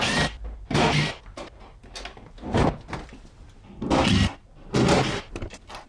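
Cordless power driver running in about five short bursts as it backs out the T50 Torx bolts holding the front seat to the floor.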